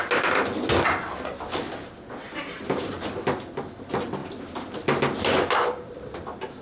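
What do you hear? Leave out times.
Table-football play: the ball is struck by the plastic player figures and the rods knock and slide in the table, giving irregular sharp clacks and knocks in a small room.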